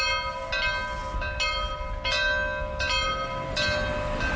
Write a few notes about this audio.
A short recording of The Bells of St. Peters Church in Langwathby. Recorded using the internal microphones of the Zoom h1. These bells are rarely played. The sound of passing cars and people shuffling can also be heard.